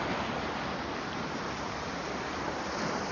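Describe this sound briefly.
Sea surf breaking and washing up a shore.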